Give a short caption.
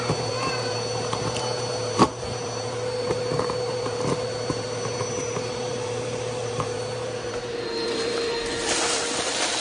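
Vacuum cleaner running steadily with a constant whine.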